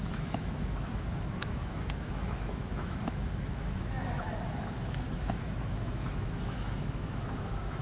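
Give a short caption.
Steady high-pitched drone of insects in the forest, with a low rumble underneath and a few faint clicks.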